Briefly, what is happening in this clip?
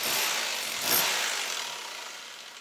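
Corded electric hammer drill in chisel mode, hammering old plaster off a brick wall.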